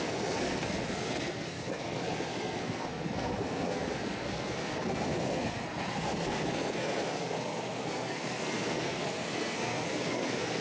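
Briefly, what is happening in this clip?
Small waves breaking and washing up on a sandy shore, with wind blowing steadily on the microphone.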